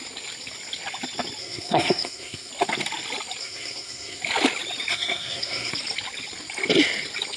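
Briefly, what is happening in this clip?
Pond water splashing and sloshing as a person wades through it and sweeps landing nets.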